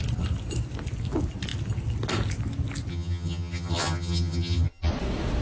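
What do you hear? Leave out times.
Mother cat and kittens lapping milk from a shallow bowl: faint, quick wet ticks.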